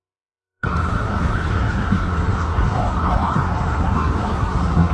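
Emergency vehicle siren wailing over a steady low rumble of city traffic, switching for a moment to a faster yelp in the middle before wailing slowly again. The sound cuts in suddenly about a second in, after silence.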